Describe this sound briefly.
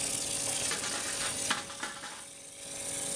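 Mortar spraying machine running, a steady hum under the loud rush of its spray gun blasting wet mortar onto a brick wall.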